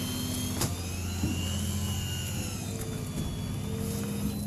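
A fishing boat's engine running steadily with a low drone, with a single sharp click about a second in.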